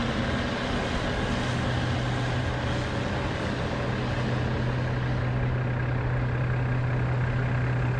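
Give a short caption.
Case IH Axial-Flow combine running under harvest load, a steady diesel drone with the hum of the threshing machinery.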